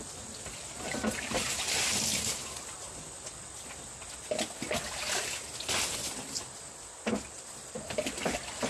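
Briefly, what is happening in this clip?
A person peeling and eating melon at a plastic table: scattered small clicks and knocks.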